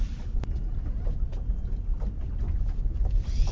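Steady low wind rumble on the microphone aboard a small fishing boat, with a sharp knock about half a second in. Near the end a hiss starts as a heavy sturgeon rig is cast and line runs off the reel.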